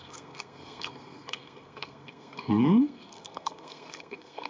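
A person chewing a mouthful of soft curly fries, with faint, irregular wet mouth clicks. About two and a half seconds in there is a short rising hum from the eater.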